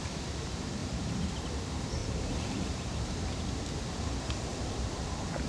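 Steady outdoor background noise, with wind rumbling on the microphone and a few faint clicks near the end.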